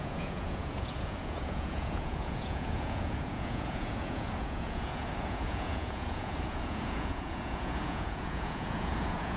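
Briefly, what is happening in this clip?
Steady road traffic noise, a continuous hiss and rumble of cars passing on a road.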